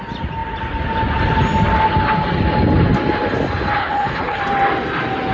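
A jet aircraft passing overhead: a low rumble builds to its loudest about two and a half seconds in and then eases off, over a high engine whine that falls slowly in pitch.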